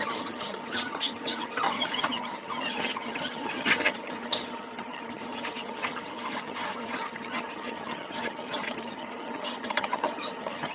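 Chopsticks clicking and scraping against a ceramic plate while mixing noodles: scattered soft clicks and scratches over a faint steady hum.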